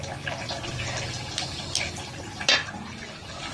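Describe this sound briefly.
A few sharp metallic clicks as a kitchen knife is set down in a steel bowl of chopped greens.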